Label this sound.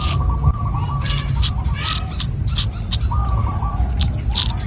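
razor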